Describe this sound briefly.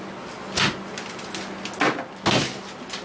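Irregular knocks and taps from a hand tool working at a ceiling, opening it up to trace a leaking water pipe.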